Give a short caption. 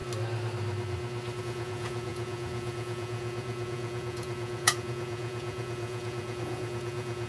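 Steady low electrical hum, with a few scattered sharp clicks and a couple of dull knocks from laptop parts being handled during reassembly.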